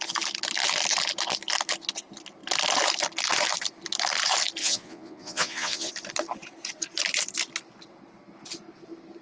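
Foil wrapper of a 2014 Triple Threads football card pack crinkling and tearing as it is pulled open by hand, in an uneven run of crackles that thins out about seven and a half seconds in.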